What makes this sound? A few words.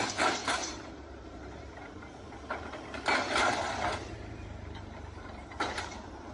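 hydraulic breaker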